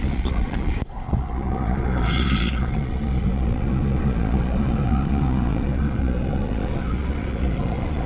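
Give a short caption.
Engine-driven high-pressure drain jetter.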